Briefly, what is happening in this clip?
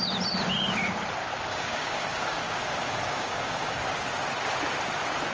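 Steady wash of outdoor noise with three short bursts of high bird chirps.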